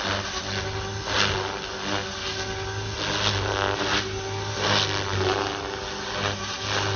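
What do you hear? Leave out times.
Electric RC helicopter (ALZRC Devil 380) in flight: steady whine of the motor and main rotor with a buzz.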